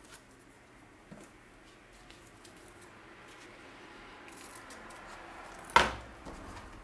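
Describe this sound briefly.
Light clicks and taps of small repair tools being picked up and handled on a workbench, scattered through.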